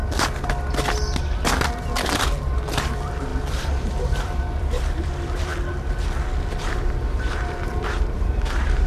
sonopoetic path, Maribor, Slovenia - walking poem
steps, blackbird, passer-by, distant cheering, stream, snow, spoken words, bells ...
6 March, 18:01